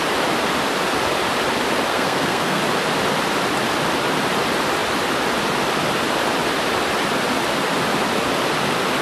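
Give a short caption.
Shallow, rocky mountain river running over rapids: a steady, even rush of water.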